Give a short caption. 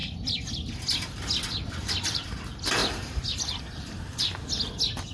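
Small birds chirping continuously in quick, short, high notes.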